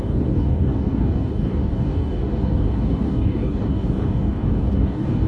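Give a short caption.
Steady cabin noise of an Airbus A320 in flight: a constant rushing drone of airflow and engines, with a faint steady whine above it.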